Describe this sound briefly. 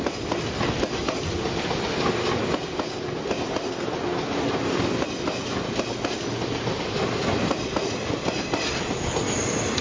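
Electric multiple-unit train running along a station platform: a steady rumble with a hum, and wheels clicking over rail joints.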